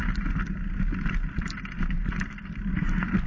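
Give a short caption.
Mountain bike riding over a bumpy dirt trail, picked up by a bike-mounted camera: a steady rumble of tyres and wind with many small knocks and rattles as the bike hits bumps.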